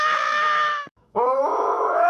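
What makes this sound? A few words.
dog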